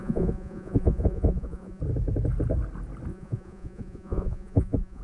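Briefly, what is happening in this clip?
A sea kayak being paddled through floating seaweed: water washes against the hull in uneven surges with each paddle stroke, over a dull low rumble.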